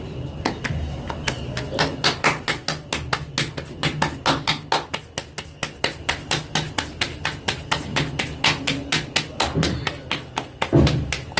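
Stuffed wheat-dough kachori being patted flat between the palms: quick, sharp slapping pats, about four a second, starting about half a second in.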